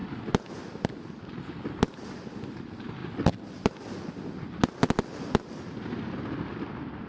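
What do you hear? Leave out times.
Vivid Pyrotechnics 'Face Off Round-2' 54-shot 30 mm firework cake firing its shots one after another.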